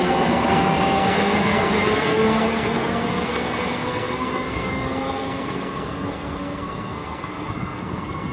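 Comeng electric multiple unit running past on the rails, its wheels rumbling under a motor whine of several steady pitches. It fades steadily as the train draws away.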